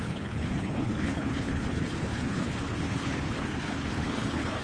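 Steady low rumble of a narrowbody twin-jet airliner's engines on final approach to land.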